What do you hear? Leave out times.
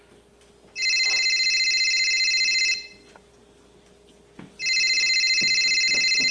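Telephone ringing with a trilling ring tone.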